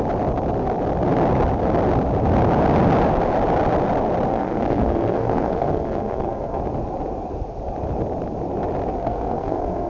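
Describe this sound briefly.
Wind buffeting the microphone while snowboarding downhill: a loud, continuous, muffled rumble that swells a couple of times.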